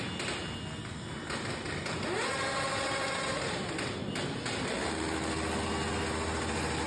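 A large group of motorcycles idling together, with two bikes revving: one engine rises in pitch about two seconds in and holds, and another holds a steady rev for a couple of seconds past the middle.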